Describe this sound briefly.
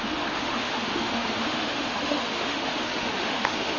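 Water pouring from concrete culvert pipes into a shallow canal: a steady rushing, with a few brief splashes from a person wading through the water.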